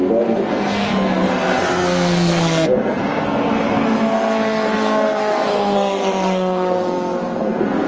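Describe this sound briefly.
Small historic racing saloon cars running hard at racing speed, several engines at once, their pitch sliding down and climbing again as they brake, change gear and accelerate out of corners.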